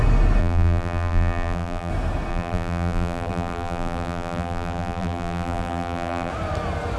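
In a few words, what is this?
rumble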